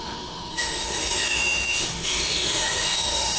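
Steady sawing in a school workshop, starting about half a second in after a short quieter stretch, heard from an old vinyl record.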